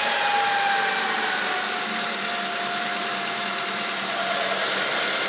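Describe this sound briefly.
1995 Honda Accord engine running with a steady whining tone.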